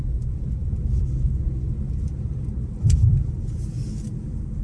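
Steady low rumble of a car on the move, heard from inside the cabin. A single short knock comes about three seconds in, with a brief swell in the rumble just after it.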